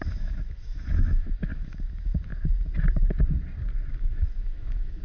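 Wind rumbling on the microphone over a boat on open water, with scattered knocks and thumps from the deck and gear.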